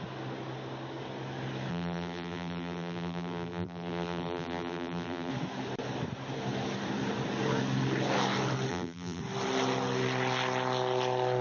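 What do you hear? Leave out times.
Gippsland GA-8 Airvan's single piston engine and propeller at takeoff power, a steady droning note.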